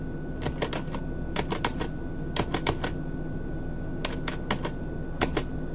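Computer keyboard keys pressed in quick groups of three or four clicks, about five times, as Shift+Enter is struck repeatedly to run Jupyter notebook cells. A faint steady hum sits underneath.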